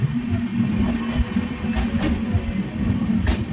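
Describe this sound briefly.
Deccan Queen Express passenger train running through a tunnel: a loud, steady rumble of wheels and coaches.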